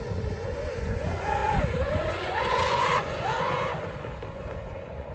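Brushless electric RC speedboat's motor whining at speed, its pitch rising and falling with the throttle and loudest around three seconds in. Wind rumbles on the microphone underneath.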